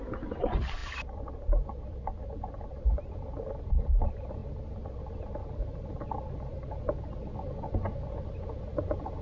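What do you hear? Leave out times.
Muffled underwater sound in a pond, heard through a submerged camera.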